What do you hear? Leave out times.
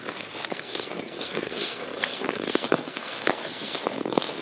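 Breath blown into a nylon pump sack that inflates a sleeping pad.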